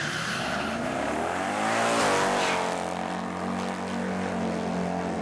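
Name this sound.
race car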